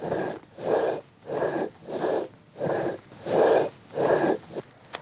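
Stone rotary quern being turned by its wooden handle, grinding grain into flour: the upper stone rasps on the lower stone in a steady rhythm of about one and a half grinds a second. The grinding stops about four and a half seconds in, followed by a couple of light knocks.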